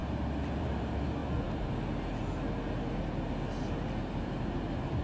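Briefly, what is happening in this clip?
The American Falls at Niagara pouring: a loud, steady rush of falling water with a deep low rumble underneath, unbroken throughout.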